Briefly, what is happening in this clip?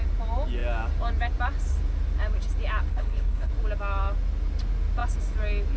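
Voices talking over a steady low rumble from the sleeper bus.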